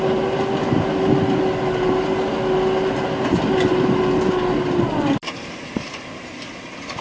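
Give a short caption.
Erkunt Nimet 70e tractor engine running steadily under way, heard from inside the cab, a steady drone with a few knocks and rattles.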